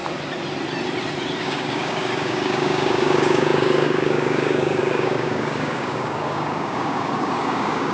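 A motor vehicle's engine droning as it passes, swelling to its loudest about halfway through and then fading.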